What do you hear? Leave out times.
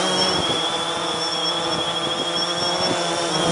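DJI Phantom 3 Standard quadcopter flying close by, its four motors and propellers giving a steady buzzing whine.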